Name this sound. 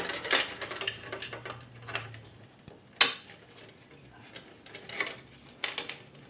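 pressure cooker lid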